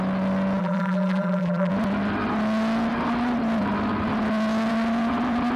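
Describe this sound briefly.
Peugeot 306 race car engine running loud at high revs. Its note is held mostly steady, rising and falling gently in places.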